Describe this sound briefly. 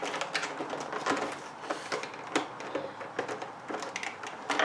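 Cardboard advent-calendar door being pried open by hand and the small cosmetic inside taken out.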